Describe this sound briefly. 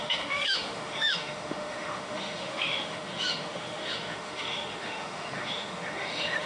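A flock of black-winged stilts calling: a busy chatter of many short, sharp calls.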